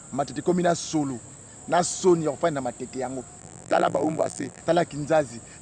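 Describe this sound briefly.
A man talking, with a steady high-pitched chirring of crickets running behind his voice throughout.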